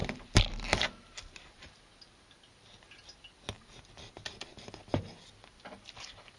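Kitchen knife cutting into a small largemouth bass behind the gill cover to take off the head: a cluster of sharp cracks and crunches about half a second in, then scattered lighter ticks and scrapes as the blade works through and taps the cutting board, with a sharper click near four and a half seconds in.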